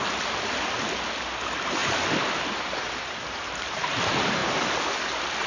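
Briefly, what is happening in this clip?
Small sea waves breaking and washing over a shallow sandy shore.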